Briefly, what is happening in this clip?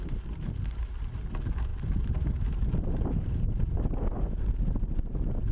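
Wind buffeting the microphone of a camera on a moving mountain bike, over the rolling crunch of knobby tyres on a dry dirt trail.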